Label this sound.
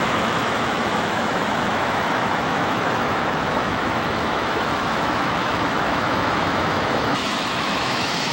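rushing noise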